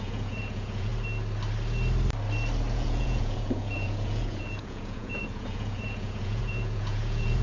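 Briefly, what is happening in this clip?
Bulldozer diesel engine running under load.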